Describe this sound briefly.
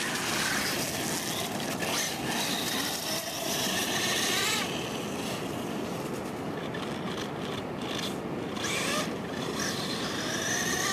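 Brushless electric motor of a Traxxas Slash radio-controlled truck whining up and down in pitch several times as it is throttled, over a steady rush of surf and wind.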